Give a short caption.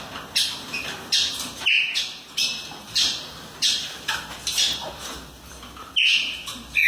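Caged trinca-ferro (green-winged saltator) singing.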